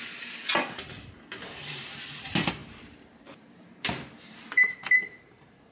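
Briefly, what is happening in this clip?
A metal baking tray scraping and rattling as it slides onto an oven's wire rack.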